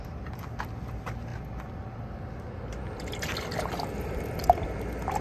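Canned chicken noodle soup being poured from a pull-tab can into a metal electric kettle pot, pouring and dripping from about three seconds in, with small clicks of the can against the pot. A few faint clicks come before the pour as the can is opened.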